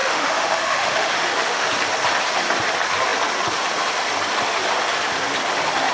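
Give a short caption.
Steady rush of water in a polar bear pool, with indistinct chatter of onlookers mixed in.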